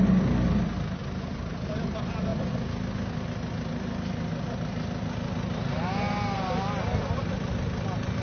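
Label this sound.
vehicle engine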